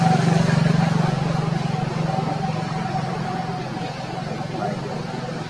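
A motor vehicle's engine running with a steady hum, fading as it moves away, over faint background voices.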